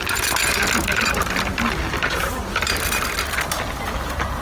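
Child's red Mongoose bike with training wheels rolling over asphalt, its chain and freewheel ticking and rattling in an irregular run of clicks.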